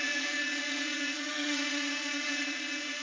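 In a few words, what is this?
bench grinder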